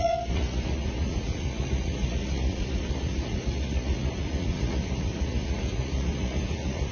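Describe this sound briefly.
Train passing through a station at speed, heard from the front of the locomotive: a steady rumble of running and wind noise.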